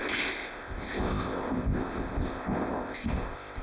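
Aikido ukes being thrown and taking falls on padded dojo mats: a series of dull thuds and scuffs of bodies and cotton uniforms hitting and rolling on the mat, the loudest thud about three seconds in.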